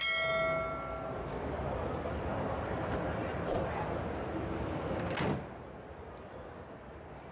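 Background noise of a busy exhibition hall. Just after the start a click sets off a bell-like chime that rings and fades within about a second and a half. A short loud knock comes about five seconds in, after which the background is quieter.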